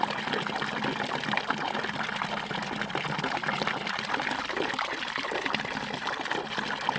Bassin fontaine, plus de débit en ce début d'automne.